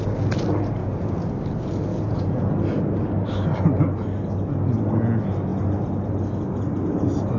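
Steady low drone of a distant helicopter, with a few sharp clicks and light rustling close to the microphone.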